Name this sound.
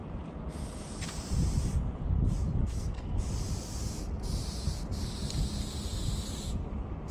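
spray can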